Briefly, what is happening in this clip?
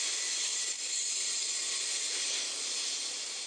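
Loaded container flat wagons of a freight train rolling past.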